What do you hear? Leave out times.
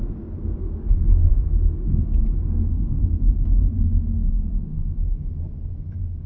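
Low road and engine rumble heard inside the cabin of a 2021 Audi A4 Avant while driving. It is steady.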